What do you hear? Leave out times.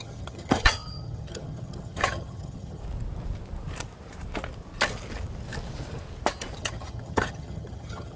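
Dishes and utensils clinking and knocking at irregular intervals, about a dozen light hits.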